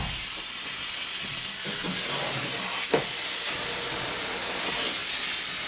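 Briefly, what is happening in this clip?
Spray foam gun spraying polyurethane foam insulation, a steady high hiss.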